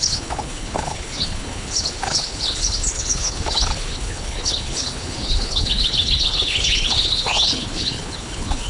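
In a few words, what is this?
bird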